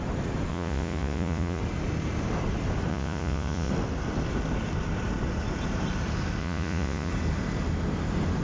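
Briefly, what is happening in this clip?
Honda Click 125i scooter riding in city traffic: steady wind rush on the camera microphone over the hum of the scooter's engine and the surrounding traffic.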